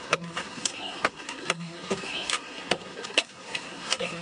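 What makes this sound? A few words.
machete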